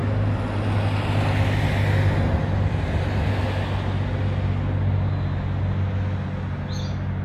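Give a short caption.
Boeing 777-300ER's twin GE90-115B turbofans on climb-out, heard from the ground.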